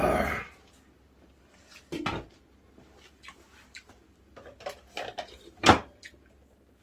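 Tableware sounds of people eating: spoons and chopsticks clicking and knocking against bowls in scattered strokes, with a louder clatter right at the start and one sharp clink about five and a half seconds in.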